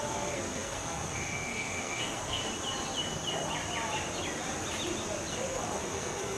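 Steady high-pitched insect drone, with a small bird giving a brief whistle and then a quick run of short chirps between about one and a half and three and a half seconds in.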